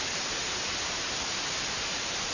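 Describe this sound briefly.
Water from a spring fountain's pipe spout falling into a full stone trough, a steady splashing hiss.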